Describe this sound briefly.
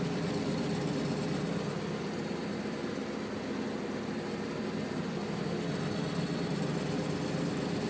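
New Holland T6050 tractor engine running steadily while pulling a trailed sprayer across the field, heard from inside the cab as an even hum.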